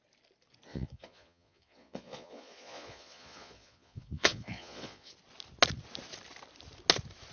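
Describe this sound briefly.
Machete chopping a banana plant's trunk into short chunks: a series of sharp chops at irregular intervals, with quieter handling noise between them.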